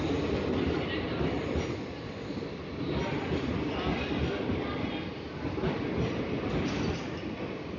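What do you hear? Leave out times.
Indian Railways passenger train rolling in alongside the platform.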